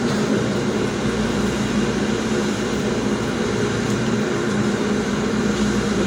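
Steady hum of a running vehicle, heard from inside its cabin: an even drone with a constant low tone, unchanging throughout.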